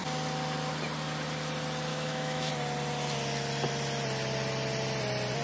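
Flatbed tow truck's engine running at a steady speed to power the hydraulic bed as it moves the loaded car. It gives a steady hum that drops slightly in pitch in small steps a few times.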